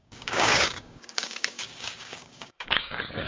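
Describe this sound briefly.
Close-up paper-handling sounds in quick succession: scratching, writing and tearing noises on paper as a cheque is written out and stamps are peeled off a sheet. They come as separate short bursts with silences between.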